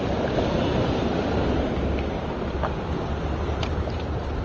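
Surf washing and breaking over rocks, with wind rumbling on the microphone. A few faint ticks come in the second half.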